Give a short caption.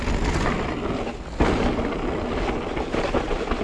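Mountain bike riding a rough woodland trail, picked up by a GoPro on the bike or rider: tyres running over dirt and rocks and the bike rattling, louder in patches.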